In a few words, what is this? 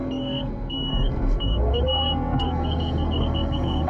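warning alarm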